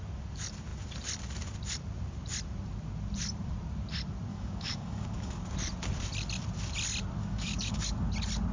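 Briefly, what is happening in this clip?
Yellow-vented bulbul nestlings begging.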